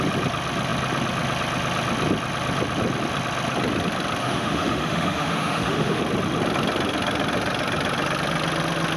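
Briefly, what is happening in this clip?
Ford 445 loader tractor's three-cylinder diesel engine running with a steady clatter while the loader is worked and the tractor drives off.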